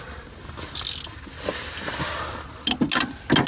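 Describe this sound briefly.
Hand ratchet wrench clicking in short runs while tightening a 14 mm starter mounting bolt.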